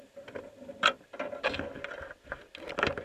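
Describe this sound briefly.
Underwater clicking and scraping heard through a camera housing inside a wire crab pot, with a Dungeness crab clambering right against the camera.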